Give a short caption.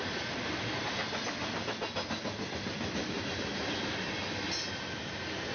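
Freight train of tank cars rolling past close by: a steady loud rumble and rattle of steel wheels on the rails, with scattered clicks as the wheels run over rail joints.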